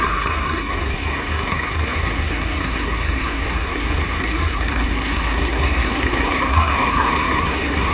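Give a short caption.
Go-kart engine running at speed, its pitch rising and falling with the throttle, over a steady low rumble of wind on the microphone.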